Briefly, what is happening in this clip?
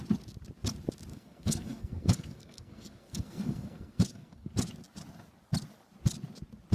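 Dog sled running along a packed snow trail pulled by a dog team: a steady scraping rumble from the runners on the snow, broken by frequent irregular knocks and rattles from the sled and its gear.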